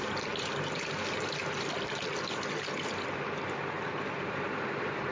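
A Pomeranian lapping at its bowl: quick, irregular wet clicks that stop about three seconds in, over a steady hiss.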